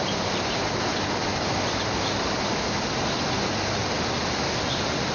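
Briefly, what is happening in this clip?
Steady hiss of a summer rain shower falling on grass, with faint chirping throughout.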